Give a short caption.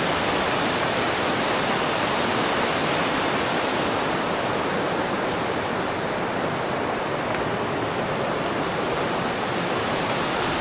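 Steady rushing of a fast, rocky mountain river, loud and unbroken.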